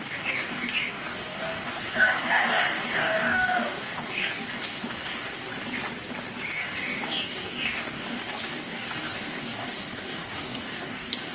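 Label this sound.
rooster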